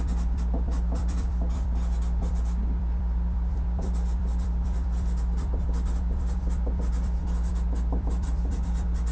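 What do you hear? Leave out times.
Marker pen writing on a large paper chart taped to a wall: quick, short scratching strokes.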